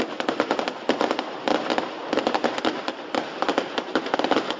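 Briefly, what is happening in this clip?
Fireworks display going off in a dense, unbroken barrage of pops and bangs, with no pause.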